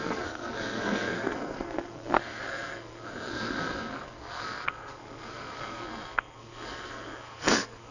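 Footsteps crunching through fresh snow in an irregular walking rhythm over a steady hiss, with a few sharp clicks and one louder knock near the end.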